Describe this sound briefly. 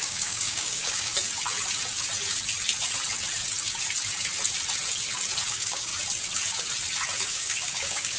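Small garden fish-pond waterfall: water spilling over a stone ledge into the pond, a steady, unchanging splash.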